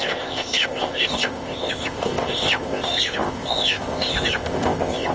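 Live broiler chickens calling repeatedly: short high calls, each rising and falling, about two a second and sometimes overlapping, over a steady clatter of background noise.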